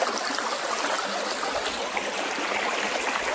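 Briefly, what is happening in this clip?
River water running steadily, an even rushing and trickling flow.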